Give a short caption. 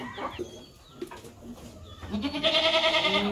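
A flock of chickens, hens, roosters and young birds, clucking and calling in many short scattered calls.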